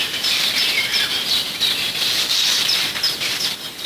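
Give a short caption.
Several songbirds singing and calling in waterside trees and reeds.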